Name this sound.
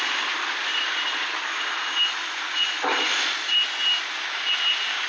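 truck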